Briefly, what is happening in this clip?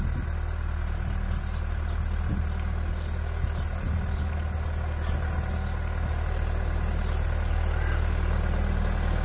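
Indo Farm 3055 NV 55 hp tractor's diesel engine running steadily under load while pulling a fully loaded trolley.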